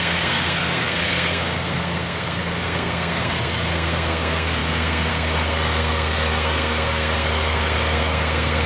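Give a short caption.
Large band sawmill running, its blade sawing lengthwise through a big hardwood log: a steady motor hum under a noisy cutting sound that swells and eases a few times.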